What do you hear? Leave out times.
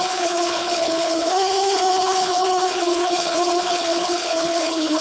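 Drill running steadily at speed, spinning a spring-loaded three-stone cylinder hone in the engine's cylinder bore during a final honing pass.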